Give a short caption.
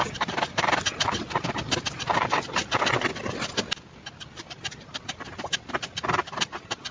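Wooden toothpick scratching through a dried layer of black gouache over wax crayon on thick paper, in quick short strokes.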